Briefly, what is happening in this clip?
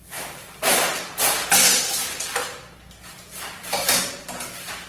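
Steel tape measure pulled out and worked along a shelf board.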